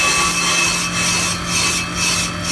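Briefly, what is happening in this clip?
ProCut on-car brake lathe cutting a brake rotor.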